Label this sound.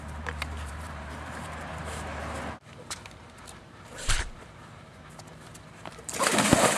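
pool splash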